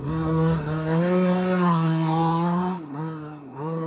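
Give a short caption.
Small two-stroke petrol engine of an HPI Racing 1/5-scale RC truck, about 25 cc, revving in quick blips.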